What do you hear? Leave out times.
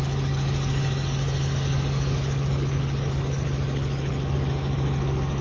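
Robinson R44 helicopter's engine and rotors heard from inside the cabin in steady cruising flight: a loud, even drone with a strong low hum.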